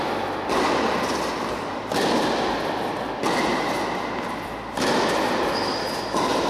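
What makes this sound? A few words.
tennis ball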